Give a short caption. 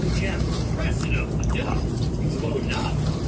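A person chewing a mouthful of pita sandwich, with faint wet mouth clicks, over a steady low background hum.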